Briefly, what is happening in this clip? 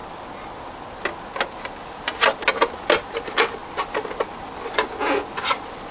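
Hard plastic alarm-box housing parts being handled, knocking and clicking against each other.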